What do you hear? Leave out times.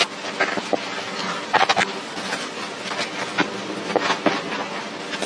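Scattered knocks, clacks and scrapes of stones being set and wet mud being worked by hand and with a wooden board.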